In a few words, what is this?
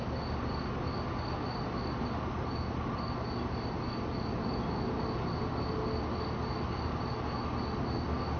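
insect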